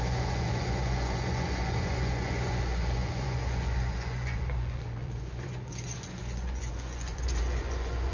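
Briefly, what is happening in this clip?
1980s R-22 air-conditioning system running: a steady compressor hum under a loud hiss of refrigerant flowing through the coil, heard up close at the grille.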